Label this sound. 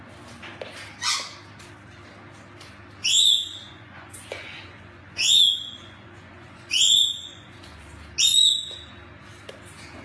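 macaw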